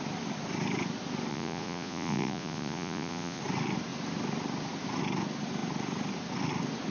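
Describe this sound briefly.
Domestic cat purring steadily and faintly.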